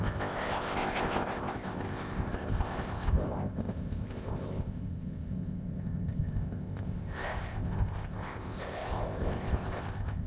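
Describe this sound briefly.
Wind buffeting the microphone of a downhill skier's camera, with surges of hissing scrape as the skis carve turns on the snow.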